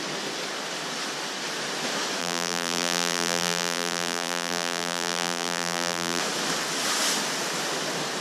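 Small sea waves washing and splashing around shoreline rocks, a steady rush of water, with one splash a little louder about six and a half seconds in.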